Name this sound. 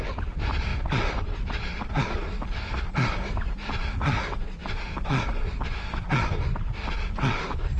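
running footsteps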